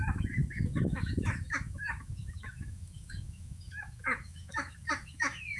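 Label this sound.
chicken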